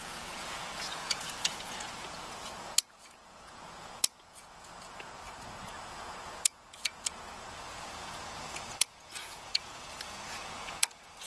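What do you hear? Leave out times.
Irregular sharp clicks and taps of a flathead screwdriver prying at a plastic clip beside a car alternator, about nine in all, over steady background noise.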